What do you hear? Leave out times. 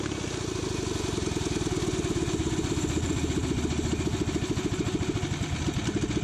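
Tillotson 212cc single-cylinder engine with a Tillotson TCT carburetor and no governor, running during carburetor tuning.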